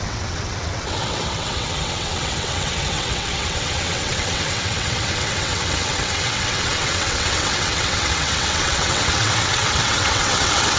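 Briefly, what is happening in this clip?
Water fountain jets spraying and splashing into a wide round basin: a steady rushing hiss that grows gradually louder, over a low rumble.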